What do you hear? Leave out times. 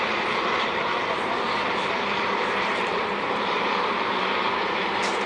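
Air-cooled Volkswagen flat-four engines of Formula Vee race cars running, a loud, steady, continuous drone.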